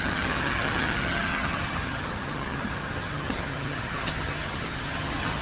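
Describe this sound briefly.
Street traffic ambience.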